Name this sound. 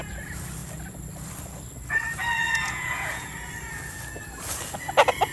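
rooster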